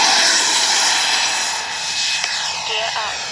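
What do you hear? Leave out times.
Electric ducted fan of a Freewing JAS-39 Gripen RC jet (80 mm, 12-blade, inrunner brushless motor) spooling up for takeoff.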